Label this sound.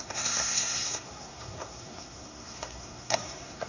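plastic trays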